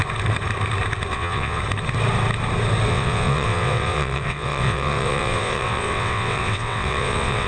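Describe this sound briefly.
Race car engine running hard and steadily as the car laps a short oval, heard loud and close from an on-board camera, with small swells in level.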